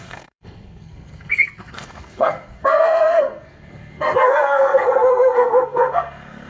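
A frightened dog yelping: a short high yip, then a drawn-out cry, then a longer cry held for nearly two seconds, sinking slightly in pitch.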